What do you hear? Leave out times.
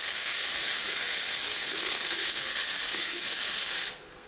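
MIG welder arc burning on a steel plate.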